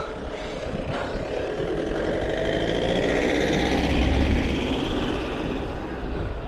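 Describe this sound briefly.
Heavy wind roar on the camera's microphone while a mountain bike descends fast on asphalt.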